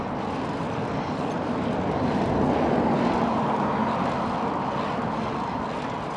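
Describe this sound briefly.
Steady rush of bicycle tyres and wind while riding along a city road.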